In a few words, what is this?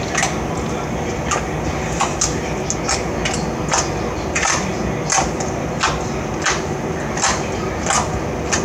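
slime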